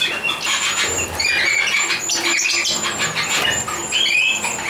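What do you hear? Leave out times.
Nestling European goldfinches begging for food with continuous rapid, high-pitched chirps and squeaks while the parent birds feed them in the nest.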